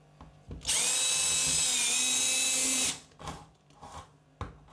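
Cordless drill running for about two seconds, boring a small hole through the thin plywood skin of a hollow-core door, with a high steady whine that dips slightly midway.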